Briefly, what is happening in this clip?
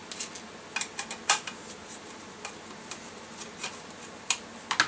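Screws being taken out of the sheet-metal case of a CTVR-4 power supply: scattered small clicks and taps of screwdriver and screws on metal.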